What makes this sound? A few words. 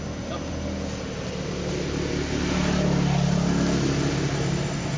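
vehicle engine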